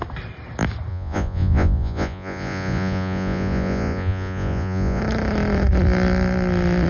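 Horse passing a long, drawn-out fart: it starts about two and a half seconds in as a low rasp and settles into a steady, low buzzing tone that runs on for several seconds. A few sharp clicks come before it, and a short thump comes about five and a half seconds in.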